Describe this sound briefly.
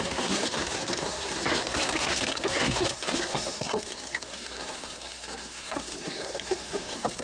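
Water splashing and dripping as a cod trawl line is hauled by hand over the gunwale of a small open boat, with irregular knocks and clatter of gear and fish against the boat's sides.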